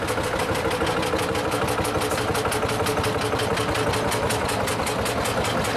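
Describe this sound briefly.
Lanz Bulldog's single-cylinder two-stroke hot-bulb engine idling with a fast, even beat of firing strokes.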